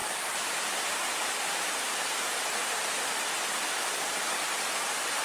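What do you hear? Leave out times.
Muddy flash-flood water rushing fast and churning over a flooded path and around tree roots: a loud, steady, even rush of turbulent water.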